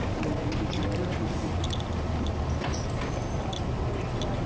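Scattered light clicks and taps over a low steady rumble: handling noises as an honor guard works at a folding metal casket cart behind the hearse.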